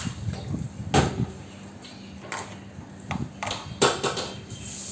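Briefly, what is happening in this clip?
Soapy water sloshing and splashing on a tiled floor, with a stiff push broom scrubbing the wet tiles in irregular strokes.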